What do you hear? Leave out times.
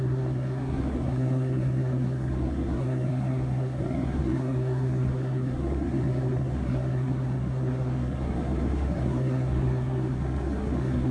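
Twin Pratt & Whitney PT6A turboprop engines and propellers of a Beechcraft King Air 200, heard from inside the cockpit on final approach.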